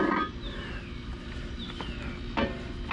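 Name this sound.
tools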